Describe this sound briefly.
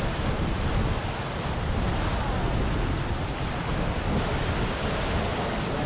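Steady rush and splash of water breaking at a ship's bow as it moves through the sea, with wind buffeting the microphone.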